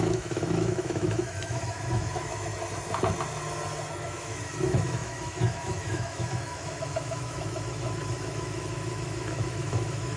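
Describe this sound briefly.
Handheld electric mixer running steadily, its beaters churning through thick cake batter in a bowl and knocking against the bowl now and then.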